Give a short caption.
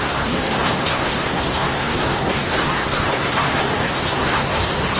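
Steady rain: an even hiss with many small, sharp drop ticks scattered through it.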